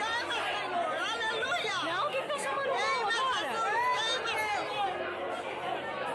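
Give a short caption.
A crowd of many people talking and shouting over one another in a reverberant church hall: the uproar of a scuffle breaking out in the congregation, heard through a phone recording.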